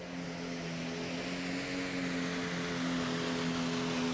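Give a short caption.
John Deere Pro Stock pulling tractor's turbocharged diesel engine running steadily.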